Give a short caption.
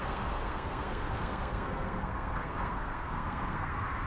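City street traffic heard from a moving car: a steady wash of engine and tyre noise, with two short sharp hisses.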